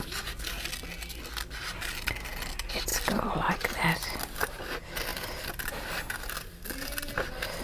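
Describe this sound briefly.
Small craft scissors snipping through printed paper in many short cuts, with the crackle of the paper being turned, as a flower is fussy cut around its outline.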